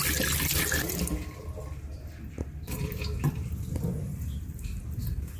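Water running from a chrome tap into a washbasin, stopping about a second in; a few faint clicks follow.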